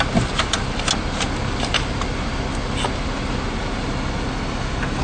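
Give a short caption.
Irregular clicks, knocks and rattles of plastic wiring connectors and the metal radio chassis being handled as a car's factory radio is pulled from the dash and its connectors are worked loose, over a steady low hum.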